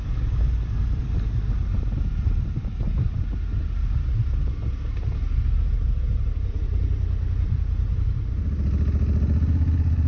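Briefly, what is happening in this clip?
Honda CRF1100L Africa Twin's parallel-twin engine running while riding, with a steady low rumble of engine and road noise.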